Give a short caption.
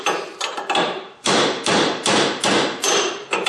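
Hammer driving a chisel against the torch-cut inner bearing race on a Honda Civic front hub held in a vise.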